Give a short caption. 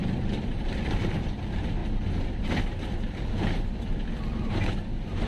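A truck's diesel engine running under way, heard from inside the cab, with road noise and small cab rattles and clicks.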